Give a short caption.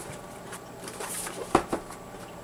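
Cardboard packaging being handled and opened: boxes sliding, flaps and an inner cardboard tray scraping and rubbing, with scattered light taps as the boxes are set down and turned on a table.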